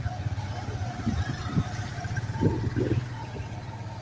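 A motorbike's engine runs with a steady low hum under road noise while riding along a wet street.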